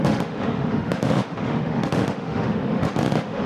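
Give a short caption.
Daytime fireworks.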